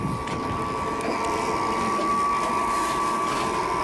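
Saltwater fishing reel's drag clicking and buzzing as a hooked fish pulls line off it, over a steady high whine.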